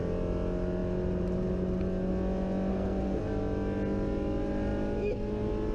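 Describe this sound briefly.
Stroked Honda B18C DOHC VTEC four-cylinder (1943 cc, naturally aspirated, custom header) under hard acceleration, heard from inside the stripped cabin.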